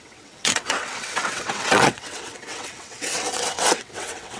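A polymer clay blade being cleaned off: two short sharp scrapes, one near the start and one about two seconds in, then a softer rubbing sound.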